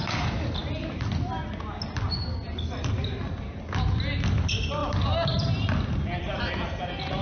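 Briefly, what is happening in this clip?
A basketball dribbled and bouncing on a hardwood gym floor during a game, with players and spectators calling out in the echoing gym.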